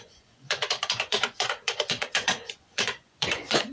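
Typing on a computer keyboard: a quick, irregular run of keystrokes that starts about a second in and stops shortly after three seconds.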